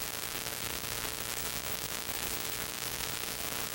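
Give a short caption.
Steady hiss with a faint, steady hum underneath and no other sound: the empty soundtrack of a silent 8mm home-movie film transferred to video.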